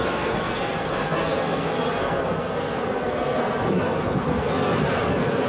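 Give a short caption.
Boeing 777-200 jetliner on final approach with gear down: its jet engines rumble and whine, growing steadily louder as it draws closer.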